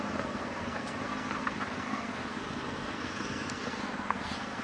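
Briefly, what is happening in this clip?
Honda CB600 Hornet's inline-four engine running at a steady cruise.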